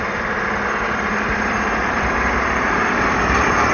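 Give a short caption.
Off-road competition truck engine running.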